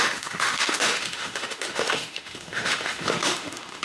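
Plastic and paper blind-pack wrapping being handled and torn open: irregular crinkling and crackling, with a sharper crackle near the end.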